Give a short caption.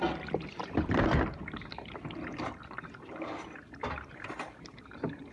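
GE dishwasher running mid-cycle: water sloshing and splashing inside the tub.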